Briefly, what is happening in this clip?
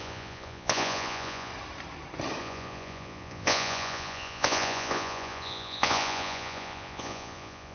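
Badminton rally.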